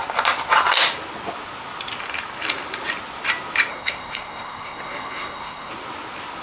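Small metal clicks and ticks as the parts of a .22 powder-actuated nail gun are handled and fitted together, with a sharper click about a second in, then a run of faint, irregular ticks.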